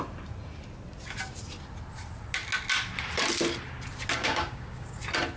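Plastic clicks and rattles of a weatherproof in-use outlet cover being handled as its GFCI insert plate is worked out, in a few short clusters from about two and a half seconds in.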